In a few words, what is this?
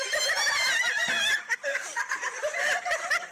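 laughter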